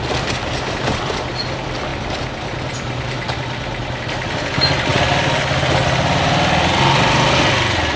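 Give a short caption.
Motorcycle engine running while riding.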